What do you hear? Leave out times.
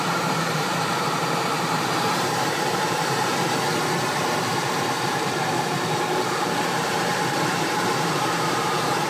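Airflow rushing over a glider's canopy in flight, heard inside the cockpit as a steady, even hiss.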